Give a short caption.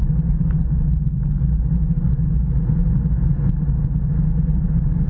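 Steady low wind rumble buffeting a Garmin VIRB action camera's microphone on a bicycle ridden at about 30 km/h, mixed with road and tyre noise.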